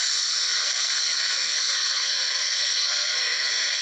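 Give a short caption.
Steady high hiss of a distant Boeing 737-800's CFM56 jet engines as it taxis, with faint whistling tones in it.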